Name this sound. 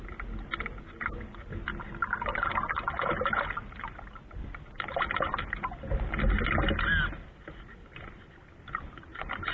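water splashing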